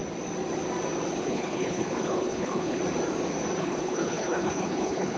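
Steady, even rushing hum of barn ventilation fans, with a thin high whine running through it.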